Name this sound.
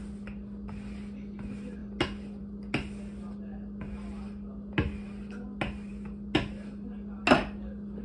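rolling pin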